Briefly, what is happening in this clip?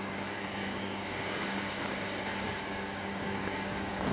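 Piaggio Zip scooter's small engine running while riding, a steady drone that holds one pitch throughout, as at a constant cruising speed.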